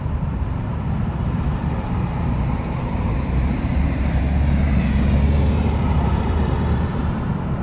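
Low rumble of a passing motor vehicle over a steady outdoor background hum. It swells to its loudest a little past the middle and then eases off.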